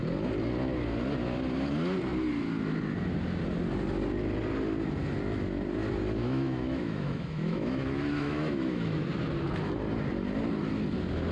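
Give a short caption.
Motocross bike engine heard from on board while riding a dirt track.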